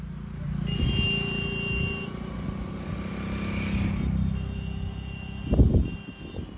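Road traffic passing close by: motorcycle and other vehicle engines grow louder about half a second in and run on, with one vehicle passing about three and a half seconds in. A short, loud, low thump comes near the end.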